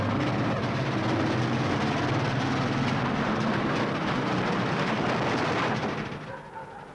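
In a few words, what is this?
car engine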